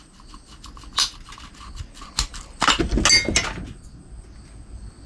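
Handling clatter from a steel hatchet head and a broken wooden handle: scattered sharp clicks and knocks, with a short burst of clinks about two and a half seconds in.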